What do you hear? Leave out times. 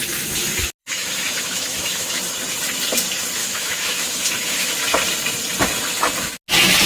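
A steel hoe chopping and scraping into earth, with several sharp knocks, as soil is pulled onto a woven bamboo tray.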